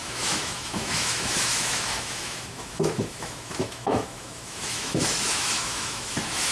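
A few faint, sharp knocks and clicks of parts and tools being handled, about two and a half, three and a half and four and a half seconds in, over a soft steady hiss.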